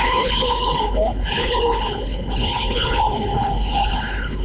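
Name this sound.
baby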